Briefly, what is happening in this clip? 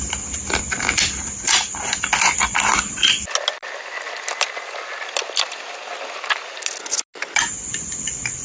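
Scattered small clicks, taps and scrapes of hands handling a plastic syringe and a plastic ink bottle, with the needle pushed through the bottle's foil seal, heard in several short cut-together stretches.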